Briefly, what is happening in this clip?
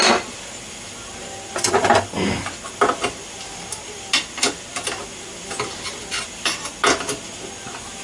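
A wrench working the bolts that hold a moped's exhaust: scattered metallic clicks and clanks.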